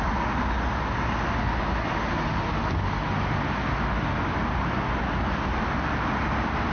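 Steady road traffic noise: vehicle engines and tyres on the road, a low rumble under an even hiss.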